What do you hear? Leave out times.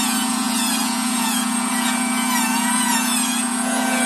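Table saw running steadily, its circular blade ripping a long wooden plank fed along the fence, with the motor's hum under the cutting noise.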